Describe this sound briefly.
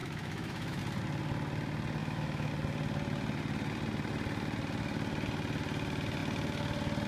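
Single-cylinder diesel engine of a Kubota RT120 two-wheel walking tractor running steadily under load while it hauls a loaded trailer through mud.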